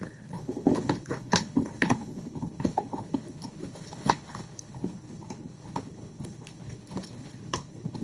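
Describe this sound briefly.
Golden retriever–collie mix puppies gnawing hard chew bones.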